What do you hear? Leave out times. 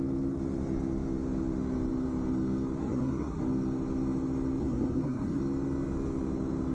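Kawasaki Z125 Pro's 125 cc single-cylinder engine running at a steady, held pitch while the bike is ridden in a wheelie.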